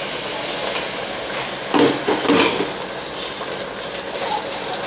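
Metal clinks of a utensil against a steel cooking pot, two close together about one and a half seconds in and another near the end, over a steady faint sizzle of the curry paste and meat cooking in the pot.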